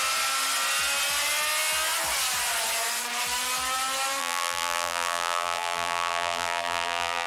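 Street-race car engine accelerating hard through the gears at full throttle: its pitch climbs steadily, drops at an upshift about two seconds in and again about four and a half seconds in, then climbs again.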